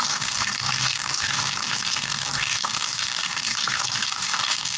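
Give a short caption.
Water trickling steadily out of the mouth of a black plastic storm drain pipe and running over wet leaves, an even, unbroken splashing hiss.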